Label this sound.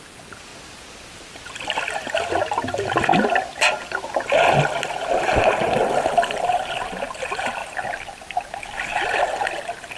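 water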